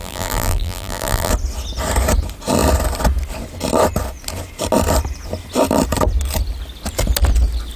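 Irregular scraping and cracking of dry wood, about ten rough strokes with one sharp snap near the end, over a steady low rumble on the microphone.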